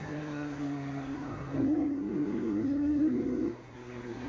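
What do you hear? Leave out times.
Honda motorcycle engine running under way.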